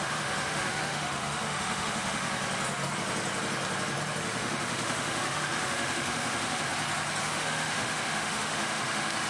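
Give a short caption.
2013 Harley-Davidson Street Glide V-twin with an aftermarket exhaust.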